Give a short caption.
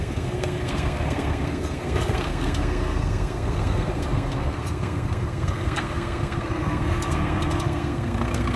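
Belarus MTZ tractor's diesel engine running steadily under load while towing a heavily loaded cassava trailer.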